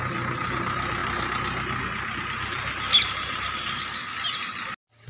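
Steady mechanical drone, like an engine idling, with a couple of short chirps about three seconds in; it cuts off abruptly near the end.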